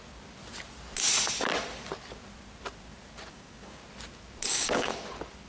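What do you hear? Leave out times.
Steel hollow hole punch struck with a ball-peen hammer, driving it through leather into an end-grain log block.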